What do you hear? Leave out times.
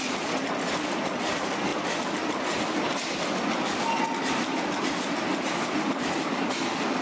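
Vintage stationary engines running together in a machinery hall: a steady, dense mechanical clatter of rapid ticks and knocks.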